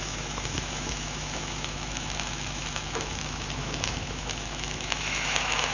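A chicken keema kabab patty sizzling in ghee on a hot cast-iron tawa: a steady hiss with scattered small crackles, growing a little louder near the end.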